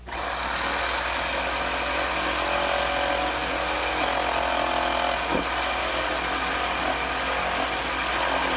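Electric jigsaw running steadily as its blade cuts through wood, nibbling out the last material of a mortise. It starts just after the beginning and stops near the end.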